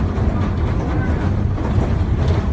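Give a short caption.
Steady low rumble of a bus heard from inside the passenger cabin, with a few faint clicks and rattles.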